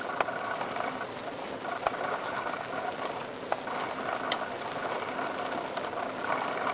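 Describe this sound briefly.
A rattling old bicycle being ridden, heard from on the bike: loose parts rattle with sharp clicks here and there while the chainguard scrapes, the scraping coming and going in short stretches.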